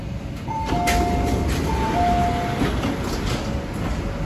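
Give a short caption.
Hong Kong MTR C-train standing at a platform with a steady low rumble.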